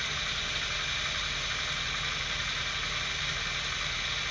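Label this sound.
lathe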